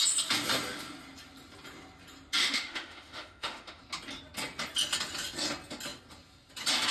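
Wire carry handle of a kerosene space heater being worked back into position on its metal guard grille: metal scraping and clicking against the wire grille in short irregular bursts, the loudest near the start and near the end.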